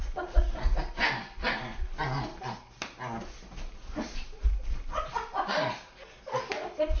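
A dog barking repeatedly, in short barks about every half second.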